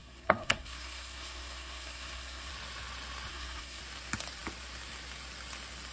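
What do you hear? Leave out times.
Food sizzling in a frying pan while a utensil stirs and taps against the pan. A few sharp knocks come first.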